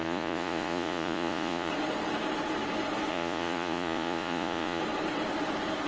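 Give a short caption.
Old milling machine running steadily as it drills a hole in a workpiece held in the vise: a constant machine hum with steady tones and no change in speed.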